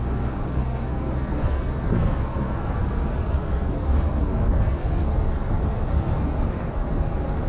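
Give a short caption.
Inside a moving city transit bus: steady engine drone and road rumble filling the passenger cabin, with a couple of faint rattles or clicks.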